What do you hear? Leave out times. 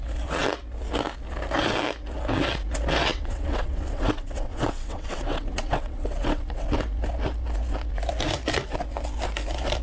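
Frosty shaved ice being bitten and chewed close to the microphone: loud, irregular crunching bite after bite, over a steady low hum.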